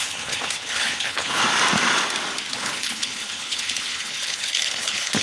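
Bachmann N-scale Durango and Silverton model steam locomotive and coaches running on sectional track: a faint, crackly whirring of the tiny motor and wheels over the rails, swelling briefly about two seconds in, with one sharp click a little after five seconds.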